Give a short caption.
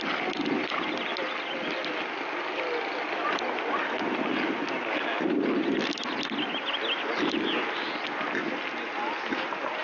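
Outdoor show-jumping arena ambience during a horse's round: a steady murmur of distant voices and some wind on the microphone, broken by scattered sharp clicks.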